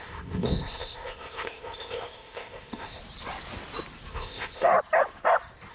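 A dog barks three times in quick succession, about five seconds in, loud and close.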